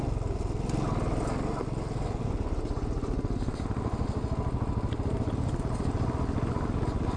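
Royal Enfield Classic motorcycle's single-cylinder engine running steadily under way, with a fast, even pulse.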